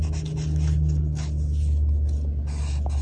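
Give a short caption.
Sharpie felt-tip marker drawing on paper in short scratchy strokes, over a steady low hum.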